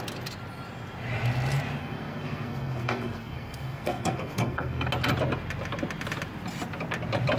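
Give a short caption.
Ratchet wrench clicking in quick runs with metal-on-metal taps, tightening the mounting of a new brake master cylinder on the brake booster.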